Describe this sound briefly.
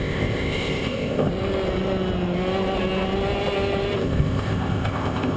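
BMB KF2 125 cc two-stroke kart engine at racing speed, its pitch climbing on the straights and dropping into each corner, again and again, as the kart laps the track.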